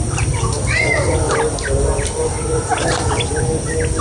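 Grey francolins giving faint, soft short calls and chirps, one rising and falling about a second in, with a few light clicks over a low steady rumble.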